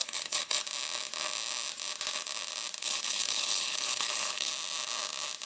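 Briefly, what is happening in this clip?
Wire-feed welding arc on steel.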